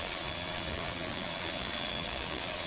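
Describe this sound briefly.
SNCF 141 R steam locomotive hissing steam in a steady rush, with no puffing beats.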